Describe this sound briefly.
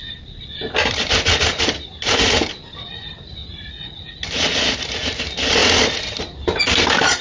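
Fabric being handled and shaken: a series of short rustling, flapping bursts at irregular intervals, over a faint steady high whine.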